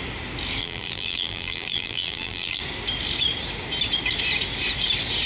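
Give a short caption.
Steady, unbroken high-pitched insect drone.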